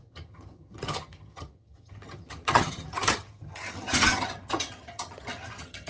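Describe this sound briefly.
Desktop PC power supply and its cables being handled and lifted out of a steel computer case: scattered clicks and rattles of metal and plastic.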